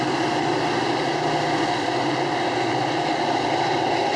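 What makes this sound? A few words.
diesel locomotive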